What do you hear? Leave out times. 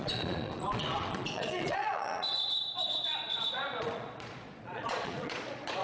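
A basketball bouncing on a hardwood gym court, repeated sharp bounces, amid players' indistinct shouts, all echoing in a large hall.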